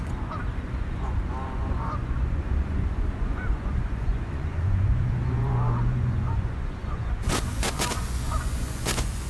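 Outdoor ambience with short bird calls scattered over a low steady rumble. A few sharp clicks come near the end.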